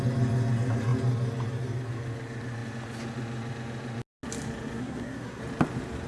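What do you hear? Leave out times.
1927–1929 Frigidaire refrigerator's motor and single-cylinder compressor running steadily with a low hum.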